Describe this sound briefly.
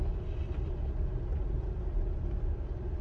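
Car rolling slowly along a gravel campground road, heard from inside the cabin: a steady low rumble of engine and tyres with a few faint ticks.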